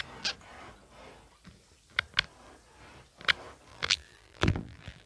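Hands splashing and swishing in bath water, with several short, sharp splashes and knocks spread over the few seconds, some from the phone being handled close to the water.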